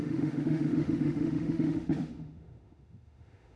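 Snare drums playing a sustained roll, ending with a final stroke about two seconds in, then ringing briefly.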